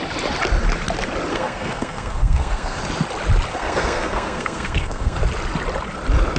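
Wind on the microphone and water lapping around a small fishing boat, with scattered light clicks and a few dull knocks as a small crappie is swung in and handled.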